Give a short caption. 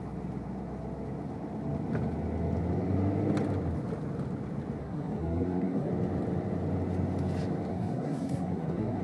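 Car engine and tyre noise heard from inside the cabin while driving slowly on a snow-covered road; the engine's hum shifts in pitch several times, with a few faint clicks.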